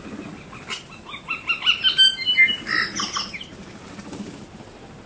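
Juvenile tui calling: a quick jumble of short, clear notes at different pitches mixed with clicks, loudest in the middle and fading out about four and a half seconds in.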